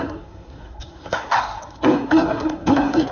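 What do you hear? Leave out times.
Metal fork clinking and scraping on a plate of spaghetti while eating, a string of sharp clicks and knocks.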